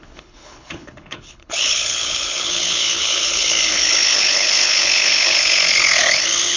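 Battery-powered copper press tool pressing a copper press tee fitting. After a moment of faint handling, the motor starts about one and a half seconds in with a steady whine that drifts slightly lower. Near the end its pitch sweeps up briefly, then falls, and it stops as the press cycle finishes.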